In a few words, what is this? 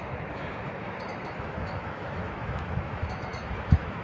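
wind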